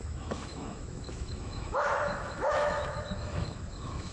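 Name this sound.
dog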